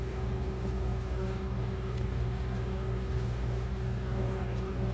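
A steady low machine hum, holding one even pitch with a faint hiss above it.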